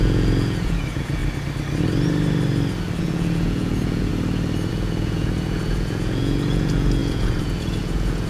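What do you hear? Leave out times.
Motorcycle engine running at low revs while the bike is ridden slowly, its note rising and falling gently.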